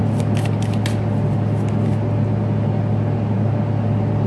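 Steady low electrical hum over faint room noise, with a few faint clicks in the first second.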